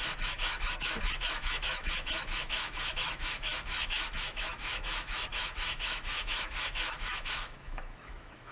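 Sanding block rubbed rapidly back and forth along a thin wooden glider fuselage stick, about five strokes a second, stopping about seven seconds in.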